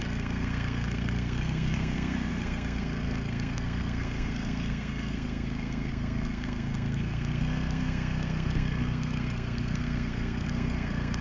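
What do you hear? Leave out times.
Suzuki King Quad 750 ATV on rubber track kits, its single-cylinder engine running steadily under way, with the tracks' low rumble and small rattles and clicks from the machine.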